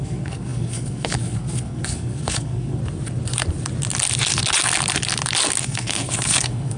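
Foil wrapper of a 2016 Goodwin Champions trading-card pack being torn open and crinkled, loudest from about three and a half to six and a half seconds in, after a few scattered light clicks and rustles.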